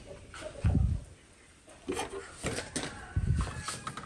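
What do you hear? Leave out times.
Metal tongs clicking and scraping against a stainless steel wok as sausages are dropped in and turned.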